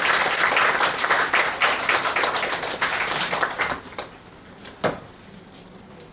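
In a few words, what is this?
applause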